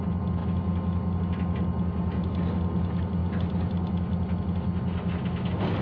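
Diesel locomotive engine running steadily with a deep hum, heard close up from on board as the goods train moves slowly, with light clicks and clanks from the wheels and wagons. A brief sharper clatter about five and a half seconds in.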